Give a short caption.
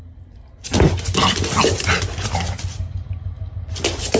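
A Shiba Inu barking and yelping in short bursts, in two spells.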